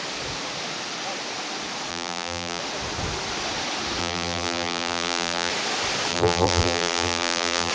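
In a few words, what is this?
waterfall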